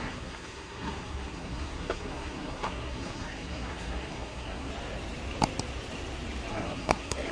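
Indistinct background voices over steady shop room noise with a low hum, and a few sharp clicks in the last couple of seconds.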